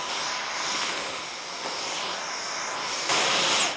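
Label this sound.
vacuum cleaner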